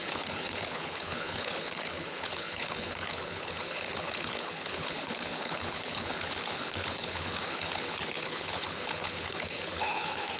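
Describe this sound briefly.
HO-scale model trains running on KATO Unitrack: a steady rolling hum and rattle of wheels on the track.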